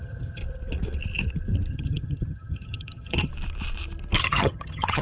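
Underwater scraping and knocking as a diver's gloved hand works against rock in a crevice, over a low underwater rumble. Several loud scrapes come in the last two seconds.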